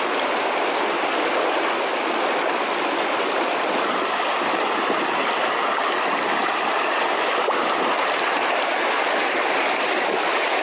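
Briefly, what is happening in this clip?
Shallow mountain stream rushing over stones.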